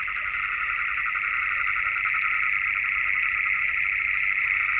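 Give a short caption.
A dense, continuous chorus of many frogs calling together, a fast trilling held at two steady pitches.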